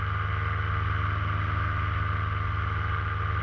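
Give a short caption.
Paramotor engine and propeller of a powered paraglider running steadily in flight.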